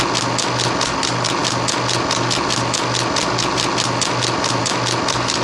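Film projector running: rapid, even clicking at about five a second over a steady hum.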